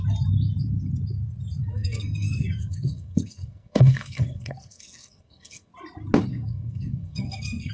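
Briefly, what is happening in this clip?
Dry, powdery red dirt being squeezed, stirred and crumbled by hand: a low muffled crunching press with fine dry crackles. There are two sharp knocks.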